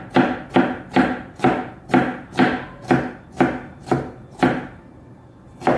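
Kitchen knife chopping a green vegetable on a plastic cutting board: steady knife strokes about two and a half a second, stopping for about a second near the end before starting again.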